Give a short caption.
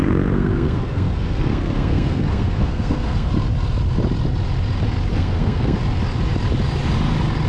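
Steady wind rumble on the microphone of a moving bicycle.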